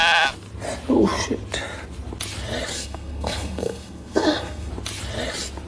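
A man's voice: a loud, brief wordless exclamation just after the start, then quieter, broken non-word vocal sounds. The sound drops out to dead silence for the last moment.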